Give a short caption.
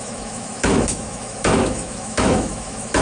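Garlic and ginger sizzling steadily in hot oil in a wok.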